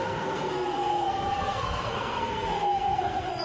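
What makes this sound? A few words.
train inverter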